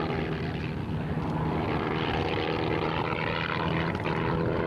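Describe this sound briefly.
A Sopwith Camel's original 160 hp Gnome rotary engine drives the biplane's propeller in flight. Its note holds steady.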